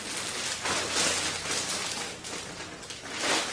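Drawer liners being handled and unpacked, giving a run of uneven rustling and crinkling bursts.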